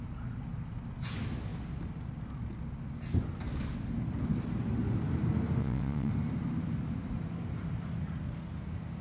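Distant garbage truck's diesel engine running, with two air-brake hisses, a longer one about a second in and a short one two seconds later. The engine then rises for a few seconds and slowly dies away as the truck pulls off.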